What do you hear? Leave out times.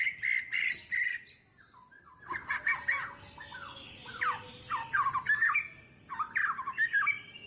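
White-rumped shama (murai batu) singing a long, loud run of varied phrases: rapid trills, clear whistled glides and harsh rattling notes.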